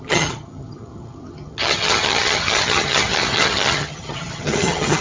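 A sharp knock, then a run of rhythmic scratching strokes, about four a second, that stops partway through, followed by fainter rubbing.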